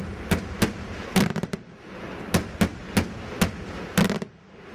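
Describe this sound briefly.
Daytime aerial fireworks.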